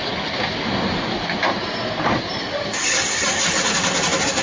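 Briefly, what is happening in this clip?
Steam train passing at close range: a continuous hiss of escaping steam.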